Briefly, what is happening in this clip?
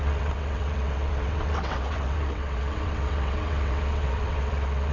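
Diesel engines of a backhoe loader and a tracked excavator running steadily while they dig, a loud, even, deep drone with a few steady higher tones over it.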